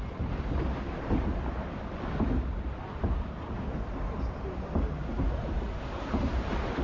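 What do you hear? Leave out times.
Water rushing and splashing around a log flume boat as it floats along the channel, with steady wind buffeting on the microphone and scattered knocks of water against the hull.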